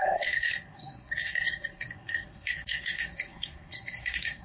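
Thin coated copper wire from a small transformer's secondary winding being unwound from its bobbin and wrapped around a glass bottle, with irregular clusters of light ticks and clinks as the wire and bobbin tap against the glass.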